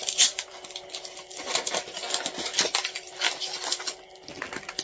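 Cardboard packaging of a postal parcel being handled and pulled at: irregular crackles, rustles and scrapes, loudest at the very start.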